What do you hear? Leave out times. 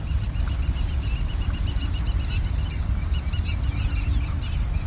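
Birds calling over a steady low rumble.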